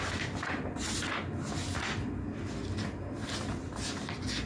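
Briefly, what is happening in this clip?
Paper rustling as pages are leafed through while searching for a written passage, with several sharper crackles of paper spread through.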